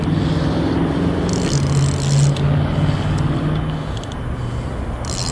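A low, steady engine-like hum that fades away about four seconds in, with two short high buzzes, one early and one near the end.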